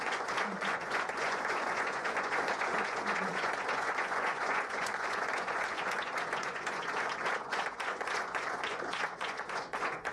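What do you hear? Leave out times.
Audience applauding.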